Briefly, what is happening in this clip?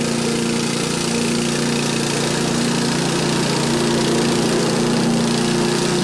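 Engine of a tracked remote-controlled lawn mower running steadily while it cuts through tall grass and brush.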